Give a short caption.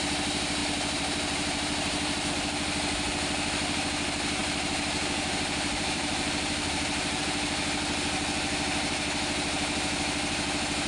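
A band saw mill, driven by its stationary engine, runs steadily while it rips a mango-wood beam lengthwise. The engine's even hum and the hiss of the blade in the wood go on without a break.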